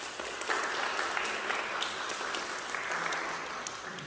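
Audience applauding, many hands clapping, swelling about a second in and fading toward the end.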